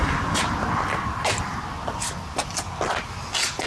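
Irregular light clicks and scuffs, about nine in all, coming closer together near the end.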